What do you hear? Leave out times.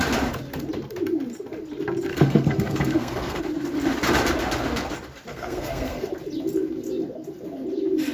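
A flock of domestic pigeons cooing continuously, many low, wavering coos overlapping one another.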